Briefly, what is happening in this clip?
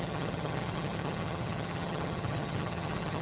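Ford 4000 three-cylinder diesel tractor engine idling steadily, loud and close at its vertical exhaust stack.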